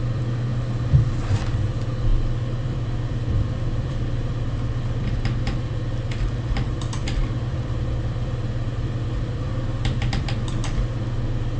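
Steady low hum of room tone with a few faint, scattered clicks from computer use.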